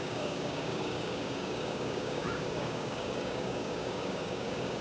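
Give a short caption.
Heavy truck engine idling steadily with an even, constant hum.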